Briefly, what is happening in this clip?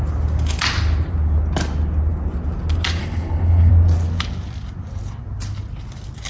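Hand pruning shears snipping through thin garden branches.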